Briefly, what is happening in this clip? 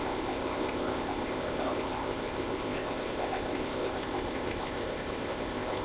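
A heavy engine running steadily, typical of the crane truck lifting the overturned vehicle, under a crowd's scattered voices.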